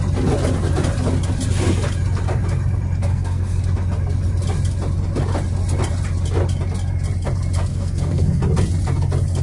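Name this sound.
truck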